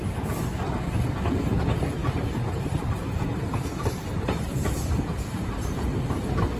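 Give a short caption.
A moving railway carriage's wheels running along the track, a steady loud rumble heard from an open carriage window.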